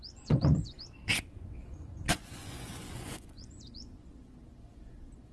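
A heavy stone block set down on concrete with a dull thud, then a sharp knock. A cigarette is struck alight with a sharp click and about a second of hissing flame. Small birds chirp in quick, repeated calls.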